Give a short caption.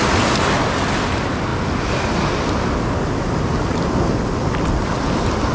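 Ocean surf: waves breaking and foamy water washing close around the microphone.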